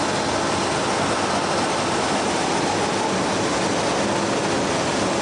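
Automatic vial packing machine running: a loud, steady, even noise with no distinct knocks or rhythm.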